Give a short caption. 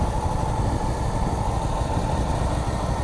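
V-twin chopper motorcycle being ridden along at a steady pace, its engine running evenly under way.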